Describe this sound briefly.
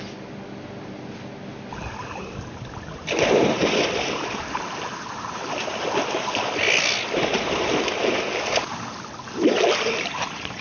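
Water splashing in a swimming pool.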